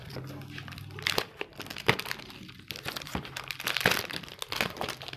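Clear plastic shrink-wrap being torn and peeled off a phone's cardboard box, crinkling and crackling irregularly.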